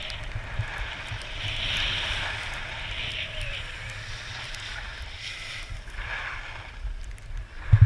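Skis sliding and scraping over packed snow, the hiss swelling and easing through turns, with wind rumbling on the camera microphone. A short, loud low thump comes near the end.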